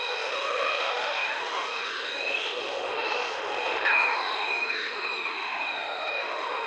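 Fighter jet engines at taxi power, an F-15 and an F-16 taxiing close by: a steady high whine over a broad rushing roar. The tone sweeps up and down as the F-16 moves past, with a brief swell about four seconds in.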